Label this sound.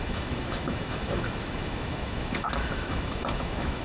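handling noise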